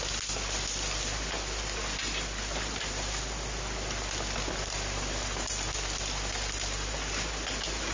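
Mini excavator's diesel engine running steadily at a low hum while its bucket pulls apart a beaver dam, with irregular sharp cracks and snaps of sticks and branches breaking.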